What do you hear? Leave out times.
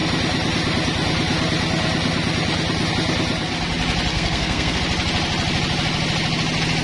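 Band sawmill running steadily with a continuous machine drone as a log is sawn.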